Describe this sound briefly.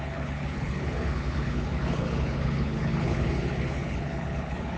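Komatsu PC27MRX mini excavator's three-cylinder diesel engine running while the machine tracks and turns, its note shifting as the engine speed changes, with a few short clanks.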